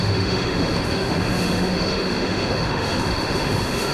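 A car driving, with steady engine and road noise and a low hum throughout.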